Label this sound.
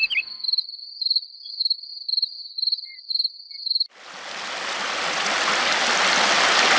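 river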